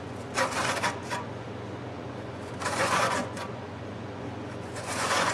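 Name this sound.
handsaw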